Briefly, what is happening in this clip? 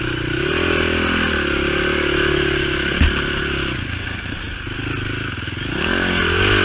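ATV engine running on a rough trail, its pitch rising and falling with the throttle, with the machine clattering and scraping over bumps.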